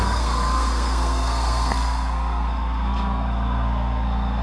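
Steady low hum of a running motor, with a high hiss that dies away about two seconds in.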